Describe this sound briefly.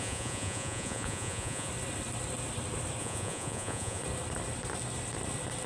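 Meatloaf slices frying in oil in a non-stick frying pan: a steady sizzle with scattered crackling pops of spitting fat, over a low steady hum.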